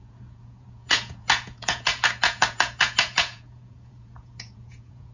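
A makeup brush tapped against a hard surface about a dozen times in quick sharp clicks, spaced at first and then about five a second, to knock excess powder off the bristles; two faint ticks follow.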